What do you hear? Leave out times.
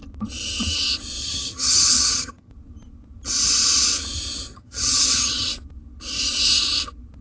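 Barn owl nestlings giving their hissing begging calls.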